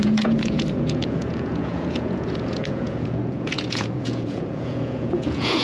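Crinkling of plastic-wrapped chocolate bars being pulled from a rack, with scattered clicks and taps as items are handled and set down on a counter, over a steady low hum. A brief rush of noise near the end.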